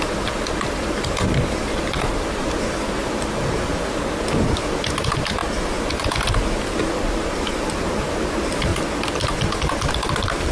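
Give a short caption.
Computer keyboard typing.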